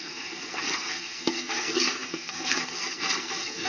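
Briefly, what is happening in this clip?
Metal spoon stirring and scraping a thick, oily masala in a large metal cooking pot, clanking against the pot's side.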